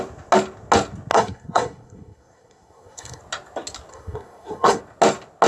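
Steel chisel chopping into seasoned wood in sharp repeated knocks, about two and a half a second, cutting a notch for a joist. Five knocks, a pause with a few faint light taps, then four more knocks near the end.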